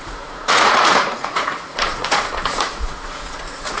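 Rustling and handling noise as a hockey jersey is pulled out and unfolded: a burst of rustle about a second in, then several short scuffs.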